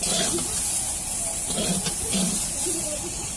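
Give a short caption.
Sliced okra, bitter gourd and green chillies sizzling in a kadai while a metal spoon stirs and scrapes them, with clinks of metal on metal.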